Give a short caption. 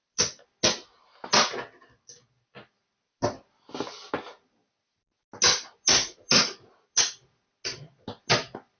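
Casino chips clicking as they are picked up, stacked and set down on a craps table.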